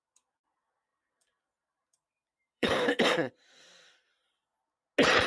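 A person coughing: a loud double cough about two and a half seconds in, a breath drawn in after it, then another cough near the end.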